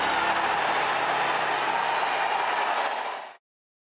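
Golf gallery cheering and applauding a holed putt, a loud, steady crowd noise that cuts off suddenly about three and a half seconds in.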